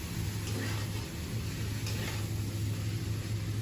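Boiled noodles sizzling in a steel kadhai as they fry with onion and spices, stirred and tossed with a spatula, a few brief scrapes of the spatula against the pan standing out from the steady sizzle.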